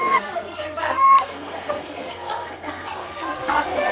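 Zoo visitors talking, several voices chattering over one another.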